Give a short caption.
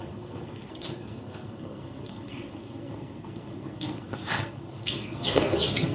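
Eating rice and dal by hand: wet chewing and lip-smacking in quick runs of small clicks, and fingers mixing rice and dal against a steel plate.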